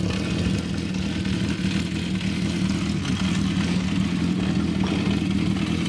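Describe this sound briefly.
1972 Honda CB350 Four's air-cooled inline four-cylinder engine idling steadily.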